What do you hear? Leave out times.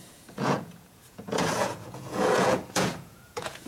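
Steel transmission gears and splined shaft being handled and test-fitted on a metal workbench: a series of separate knocks and metal clinks.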